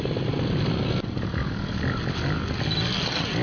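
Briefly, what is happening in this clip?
Small trials motorcycle running.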